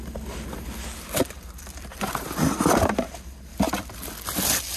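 A cardboard box being slit open with a pocket knife and unpacked: cardboard scraping and rustling, plastic wrap crinkling, and a few sharp knocks, the loudest about three seconds in.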